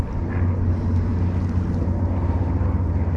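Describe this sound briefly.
A steady low motor hum that holds level throughout.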